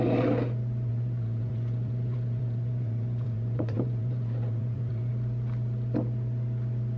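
Steady low electrical hum throughout, with a brief rustle about half a second in and a few soft clicks as banana pieces, broken off by hand, drop into a plastic blender cup.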